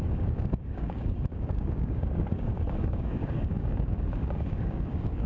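Wind buffeting the microphone of a camera riding on a moving pedal car, a steady low rumble with no engine note.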